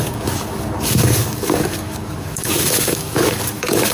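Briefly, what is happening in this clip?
Hands squishing and pressing slime. First comes a thick fluffy slime with dense sticky crackling and popping.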